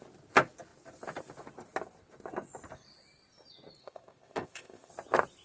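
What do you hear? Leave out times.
Solar panel cables being handled and MC4-style plug connectors pushed together: a series of scattered sharp clicks and knocks with some rustling.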